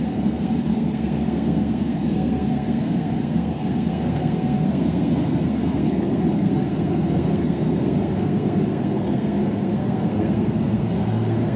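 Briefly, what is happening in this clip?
Jet airliner cabin noise heard from a window seat as the plane rolls along the runway: a steady rumble of engines and wheels.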